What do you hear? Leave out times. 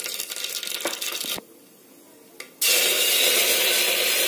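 Food sizzling in hot oil in an open pressure cooker, with a spatula scraping and knocking against the pot as it is stirred.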